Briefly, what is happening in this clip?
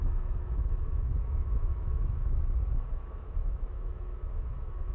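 Airbus A320neo's twin Pratt & Whitney geared turbofan engines running steadily at low power.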